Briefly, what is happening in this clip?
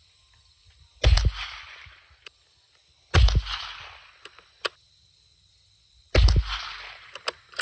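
Rossi RB22 bolt-action .22 LR rifle firing CCI Mini Mag rounds.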